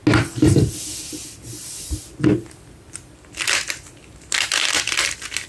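Plastic 3x3 speedcube being turned by hand: a few separate clacks of its layers snapping round, then a quick run of rapid turns, clattering, in the last couple of seconds.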